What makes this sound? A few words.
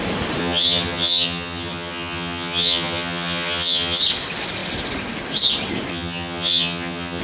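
bird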